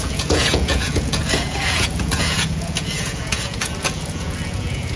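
A steady low engine hum, with scattered light clicks and taps of a cardboard food box being folded shut.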